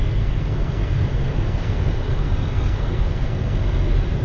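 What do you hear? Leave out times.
A vehicle driving, with a steady low engine and road rumble and no change in pace.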